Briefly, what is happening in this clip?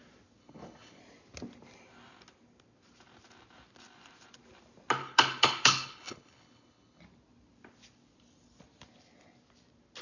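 Foil trading-card pack wrappers and plastic card holders being handled: crinkling and rustling with scattered clicks and taps.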